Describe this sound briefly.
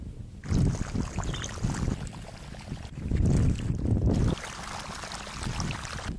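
Wind rumbling on the microphone.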